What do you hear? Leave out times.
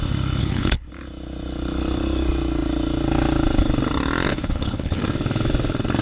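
Dirt bike's single-cylinder four-stroke engine running under throttle on a rough trail, the revs rising and falling, with clattering and knocks from the bike over the rocky ground.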